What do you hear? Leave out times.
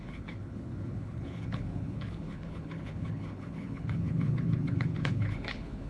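Plastic grabber tool worked against a cat's fur: irregular light plastic clicks, some in quick runs, over soft rubbing.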